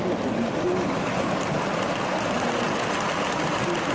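HO-scale model steam tank locomotive and short passenger coaches running past on a layout: motor running and metal wheels rolling over the rails, with light rapid ticking.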